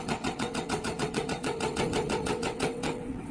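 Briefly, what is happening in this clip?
Hydraulic rock breaker on a JCB tracked excavator hammering rock in fast, even blows over the steady hum of the excavator's diesel engine.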